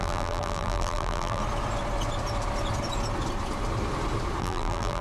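Ural truck engine running steadily while the truck drives along, heard from inside the cab: an even low drone with a thin steady whine above it and road noise.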